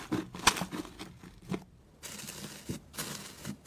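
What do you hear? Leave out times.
Hands squishing, stretching and pressing slime in a plastic tub, making irregular sticky crackles and pops.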